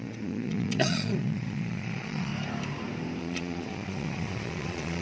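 A vehicle engine running steadily in the background, with a short rise in pitch about half a second in. A sharp metallic click near the end.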